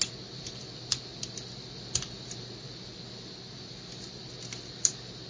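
Irregular small, sharp metal clicks and taps from a Mul-T-Lock Interactive lock cylinder being handled, its core loose in the housing with the pins removed. A quick cluster of clicks comes in the first couple of seconds, then one loud click near the end.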